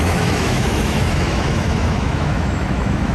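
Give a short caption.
City street traffic.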